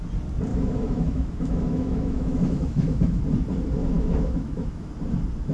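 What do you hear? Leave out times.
Renfe series 470 electric multiple unit running along the line: a steady low rumble of the wheels on the track, with a few light knocks.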